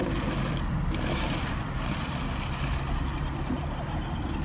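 A 1/10-scale RC crawler truck driving slowly over wet rocks and dry leaves: its small electric motor and drivetrain run under a steady hiss, with a few light knocks near the start and about one and a half seconds in.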